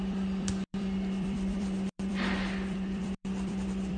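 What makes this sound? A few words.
hum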